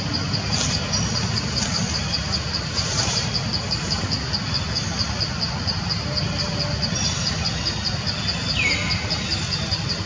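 An insect chirping steadily in a regular high pulse, about three a second, over a steady low rumble of outdoor background noise. A short falling whistle sounds once near the end.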